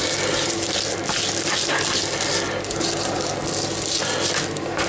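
Hands rubbing a salt, pepper and paprika mix into a slab of pork fat on a plastic cutting board: faint scratchy, crackly rubbing over a faint steady hum, with two sharper taps near the end.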